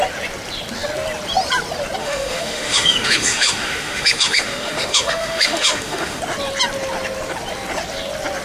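Ducks calling: low, drawn-out calls throughout, with a run of short, sharp calls in the middle.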